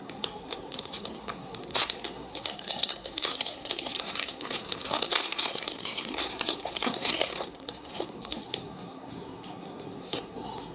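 Foil wrapper of a Pokémon trading card booster pack being torn open and crinkled by hand: a dense run of crackles and rustles that stops about seven seconds in, leaving only a few faint clicks.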